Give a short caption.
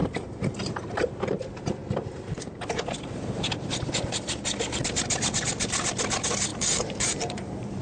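Hand ratchet clicking in quick runs of ticks, several times over, as ignition-coil bolts and spark plugs are turned on a four-cylinder engine. Between the runs, gloved hands handle plastic connectors and metal parts.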